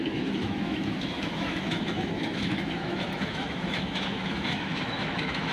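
Amusement-park kiddie train ride running along its track, heard from aboard: a steady rumble with light, irregular clicking.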